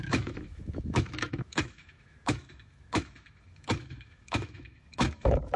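About eight sharp strikes, roughly two-thirds of a second apart, knocking a stuck Gorilla cart wheel along its axle, then a heavier thump about five seconds in as the wheel comes free. The wheel is stuck because its bearing has rusted onto the axle shaft.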